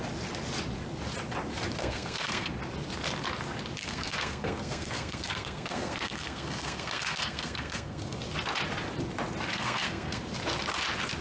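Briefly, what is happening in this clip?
Pages of a textbook being leafed through: a run of short, irregular papery swishes and rustles.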